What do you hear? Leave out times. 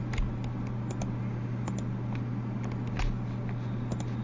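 Scattered light clicks and taps from hands working at a desk, a few sharper than the rest, over a steady low electrical hum.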